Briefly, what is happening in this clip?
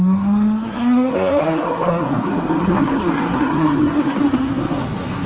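Ferrari 458's V8 accelerating away.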